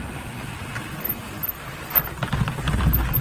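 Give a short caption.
Mountain bike ridden down a dirt trail: tyres rolling over dirt and rock, the bike rattling and knocking over bumps.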